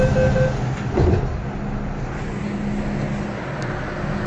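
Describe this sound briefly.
MTR M-train pulling out of the station, heard from inside the car.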